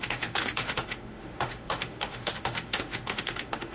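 Typing on a computer keyboard: irregular key clicks, a quick run in the first second and then sparser, as a login is entered.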